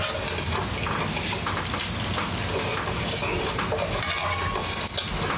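Close-miked chewing and wet mouth sounds of a person eating, crackling on without pause, with a spoon clinking and scraping food from a pot near the end.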